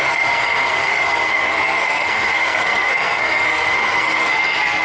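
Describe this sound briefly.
An HO scale model diesel switcher and its freight cars running past on the track, making a steady high whine.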